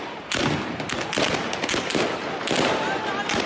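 Raw protest-clash audio: a shouting crowd with many sharp cracks of shots, several a second, in rapid irregular succession.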